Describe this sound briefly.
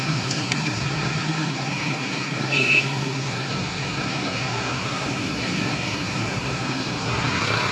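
Steady motor-vehicle engine and traffic noise, with a few light metal clicks from hand tools being used on the steering box.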